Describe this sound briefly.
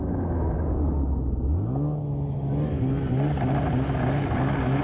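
Two-stroke snowmobile engine under way, its pitch rising and falling with the throttle.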